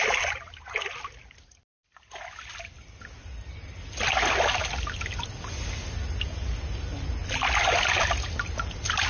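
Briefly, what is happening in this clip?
Legs wading through a shallow muddy stream.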